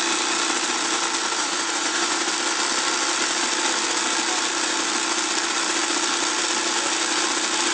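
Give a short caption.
Electric embroidery sewing machine running steadily at speed, stitching a pillowcase held in a hoop. It runs with a constant pitch and a high whine.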